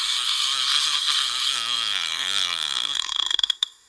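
Fishing reel ratchet clicking very fast, slowing to a few separate clicks and stopping about three and a half seconds in.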